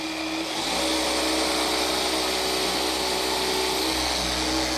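Festool PSC 420 Carvex 18V brushless cordless jigsaw sawing through plywood with a steady buzzing run. About half a second in it speeds up and gets louder, as its auto mode ramps up when the blade enters the wood. The motor winds down and stops near the end.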